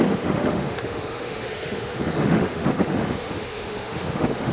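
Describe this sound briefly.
Steady rumble of ship engines in a harbour.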